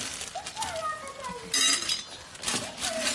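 Dry kibble rattling and clinking in a stainless steel feeding pan as hands and puppy mouths work through it, with one loud metallic clink about one and a half seconds in.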